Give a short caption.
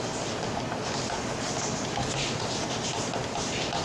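Stylus tapping and clicking on a tablet screen during handwriting.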